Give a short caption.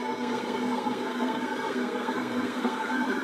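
Biogas slurry mixer running steadily, its stirring shaft churning the slurry in the tank: a constant machine hum with several steady tones over a noisy wash.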